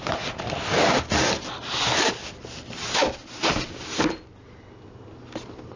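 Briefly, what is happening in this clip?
Cardboard box packaging being handled and searched through: rustling and scraping with scattered clicks, building to several sharp knocks and taps.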